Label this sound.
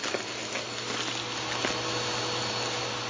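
vacuum cleaner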